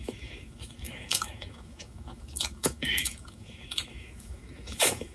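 A person chewing a crispy fried chicken sandwich: soft crunches and wet mouth clicks, with one sharper, louder crunch about four and a half seconds in.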